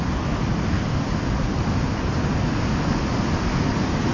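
Steady, even rush of ocean surf.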